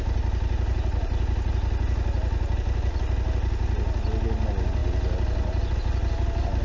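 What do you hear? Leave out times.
Motorcycle being ridden on the road, engine running steadily under a heavy low rumble.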